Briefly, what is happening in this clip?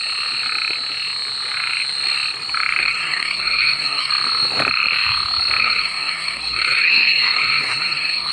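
A dense chorus of many frogs calling at once, with rapid overlapping croaks and a steady high-pitched tone running beneath.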